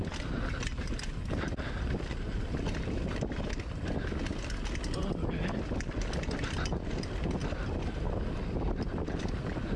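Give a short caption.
Mountain bike riding fast down dirt singletrack: wind buffeting the camera microphone, tyres rolling on dirt, and the bike rattling and clattering over bumps.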